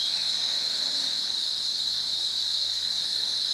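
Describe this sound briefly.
Steady, high-pitched insect chorus that does not let up.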